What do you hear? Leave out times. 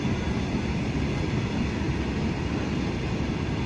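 An Indian Railways goods train of covered boxcar wagons rolling past, making a steady rumble of steel wheels on the rails.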